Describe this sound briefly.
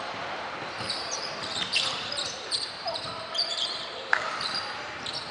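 Basketball bouncing on a hardwood gym court during a game, with sharp knocks scattered through and indistinct voices of players in a large hall.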